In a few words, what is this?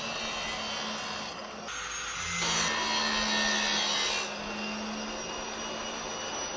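angle grinder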